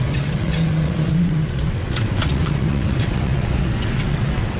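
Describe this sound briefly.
Spring rolls sizzling in a wok of hot oil, with sharp metal clinks as the slotted skimmer and ladle scrape and knock against the wok while the rolls are lifted out. Under it runs a steady low rumble, the loudest thing heard.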